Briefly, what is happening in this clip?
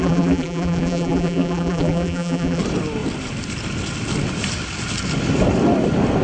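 Wind buffeting the microphone.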